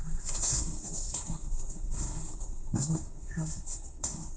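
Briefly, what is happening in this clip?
Kittens mewing over and over in short cries that rise and fall in pitch. Scattered clicks and rustles run beneath them.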